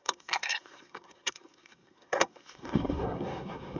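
Sharp clicks of bunk bed latch hardware and a brief squeak as the upper bunk is released, followed near the end by about a second of rustling, sliding noise as it is handled.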